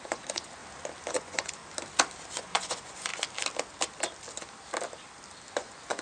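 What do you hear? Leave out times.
Shiba Inu chewing on a plastic drink bottle held between its paws, working at the cap with its teeth. The plastic gives irregular sharp clicks and crackles, some loud, some faint.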